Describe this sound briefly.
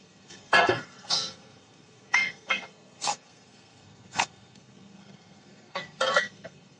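Pliers and plasma-cut steel pieces knocking and clinking together: about a dozen sharp, irregular metallic knocks, some with a brief ring, over a faint low hum.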